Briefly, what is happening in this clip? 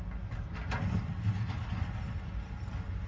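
Cat 320D excavator's diesel engine running steadily under load, with stone scraping and clanking in the bucket.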